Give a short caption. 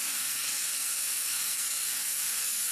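Hypertherm HD plasma torch on a bevel head cutting holes in a steel dome, a loud steady hiss.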